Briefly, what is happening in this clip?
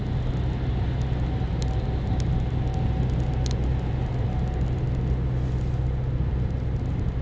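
Steady low drone of a car's engine and tyre noise, heard inside the cabin while driving at road speed, with scattered light ticks of raindrops striking the windscreen.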